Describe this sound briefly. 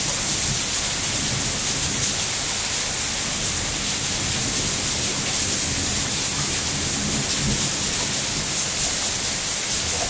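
Steady rain hissing during a thunderstorm, with low thunder rumbling in several swells.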